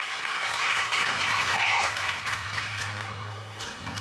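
Spectators clapping, with voices calling out among the claps; the clapping dies away about two and a half seconds in, leaving a steady low hum.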